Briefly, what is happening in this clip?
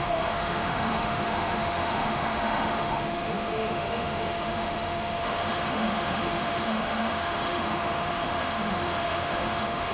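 Deckel Maho DMC 60 U machining centre running under flood coolant.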